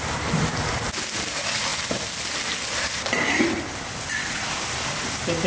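Food frying in a large wok, a steady hiss. A voice starts near the end.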